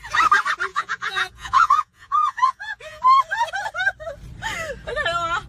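High-pitched laughter: a fast run of short rising-and-falling giggles, breaking off for a moment about two seconds in, with a longer wavering squeal near the end.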